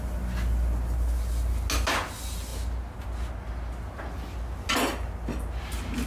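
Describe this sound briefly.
A few sharp clatters of kitchen items being handled and set down on a tabletop.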